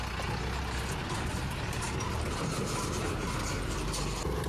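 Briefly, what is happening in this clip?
Diesel engine of an Ashok Leyland Ecomet goods truck pulling away on a test climb, running steadily and growing louder, mixed with a nearby motorcycle engine.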